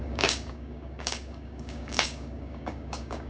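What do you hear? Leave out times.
Glue-and-borax slime being kneaded, squeezed and stretched by hand, making irregular sticky clicks and pops.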